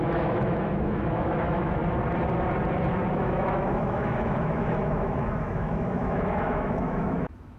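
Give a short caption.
Airbus A330 twin-jet airliner climbing out overhead after takeoff: a steady, loud jet roar with whining tones that drop slightly in pitch as it passes, and a slowly sweeping, phasing quality.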